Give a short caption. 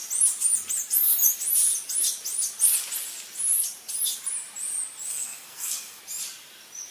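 A young macaque squealing.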